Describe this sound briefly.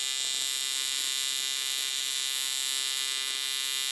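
AC TIG welding arc on an aluminium crankcase casting, from an R-Tech TIG261 inverter set to square wave at 140 Hz. After a brief hiss of shielding-gas pre-flow.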